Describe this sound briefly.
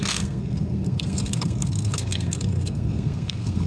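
Light metallic clicks and clinks of a chain and hooks as hands work at a big channel catfish's mouth.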